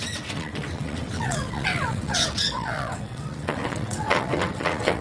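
A feeding flock of parakeets squawking: overlapping harsh calls that bend up and down, bunched about one and a half seconds in and again near the end.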